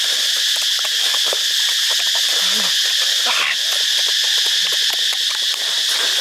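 A steady, high-pitched insect chorus dominates throughout. Over it come short hummed murmurs and small clicking mouth sounds from people eating.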